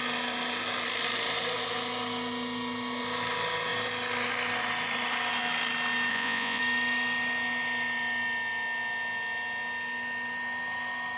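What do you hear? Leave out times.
Align T-Rex 600 radio-controlled helicopter flying: a steady whine from the rotor and drive.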